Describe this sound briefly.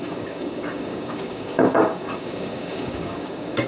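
Kitchen utensils clinking and knocking against a glass mixing bowl.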